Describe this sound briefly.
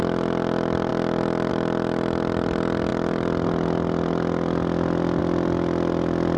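Husqvarna 701 Supermoto's single-cylinder engine with a Wings aftermarket exhaust, running steadily at cruising speed on the open road. Its note holds nearly constant, with only slight rises and dips in pitch.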